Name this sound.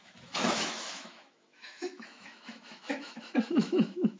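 laughter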